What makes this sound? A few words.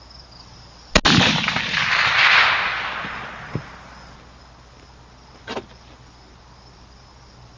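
rifle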